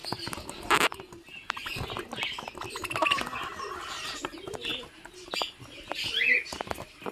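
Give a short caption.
A flock of cockatiels chirping and chattering in short scattered calls, over many small clicks and scratches.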